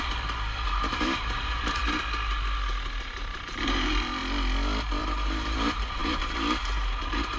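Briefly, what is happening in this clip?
Dirt bike engine revving up and down in repeated bursts with short breaks off the throttle as the bike is ridden off-road, over a constant low rumble of wind on the microphone.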